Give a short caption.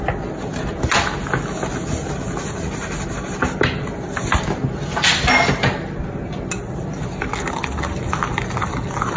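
A spatula stirring thick pancake batter in a glass bowl, working in flour: wet squelching and scraping with scattered sharp taps against the glass.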